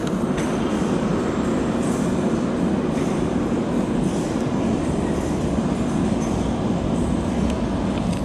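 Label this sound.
subway train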